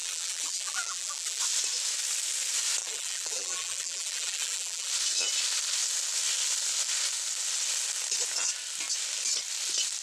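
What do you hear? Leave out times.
Curry ingredients sizzling in a hot iron wok while a metal spatula stirs and scrapes them, with many sharp clicks and scrapes of metal on the pan.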